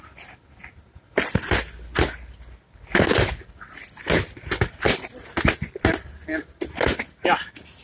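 Foam-padded LARP swords and shields hitting each other in a fast exchange of blows: a string of short, sharp smacks, a dozen or so, in irregular bunches over several seconds.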